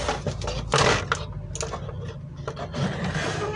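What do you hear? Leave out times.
Trays of a stacked hexagonal art set being lifted apart and set down on a table: scattered sharp clicks and knocks, with short stretches of rustling, over a steady low hum.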